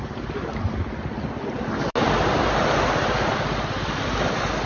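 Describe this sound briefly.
Small waves lapping and washing up a sandy beach, swelling and receding slowly.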